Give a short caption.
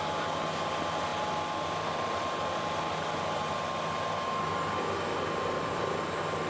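Bell 427 helicopter heard from inside the cabin: its twin turboshaft engines give a steady whine with several high tones over a constant rush of rotor and airflow noise, during the landing on a helideck.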